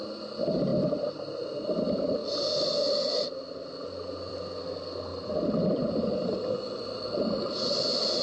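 A scuba diver breathing through a regulator, heard underwater. Two inhalations come as hisses of about a second each, and between them are long bubbling rushes of exhaled air.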